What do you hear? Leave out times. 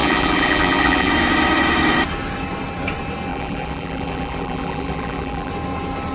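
Haas SL20T CNC lathe running: a steady machine hum with several steady whining tones.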